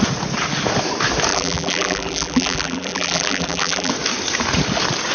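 Scattered short clicks and scuffs, like footsteps on dry leaves and bare ground, over a steady outdoor hiss.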